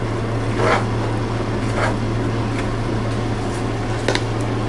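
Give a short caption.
Epoxy resin being brushed into a fibreglass channel, with a few soft brush strokes over a steady low hum.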